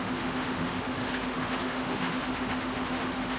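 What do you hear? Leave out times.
Recorded rain falling steadily, a dense hiss with scattered individual drop ticks. Under it runs one steady low tone, the kind of binaural-beat frequency tone laid into such tracks.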